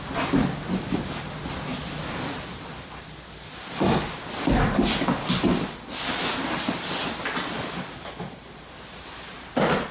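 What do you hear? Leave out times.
Two grapplers in gis moving on a foam mat: gi fabric rustling and bodies scuffing.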